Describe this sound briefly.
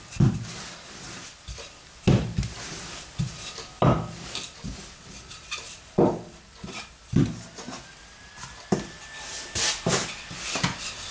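Pie pastry being rolled out with a wooden rolling pin and turned by hand on a floured worktop.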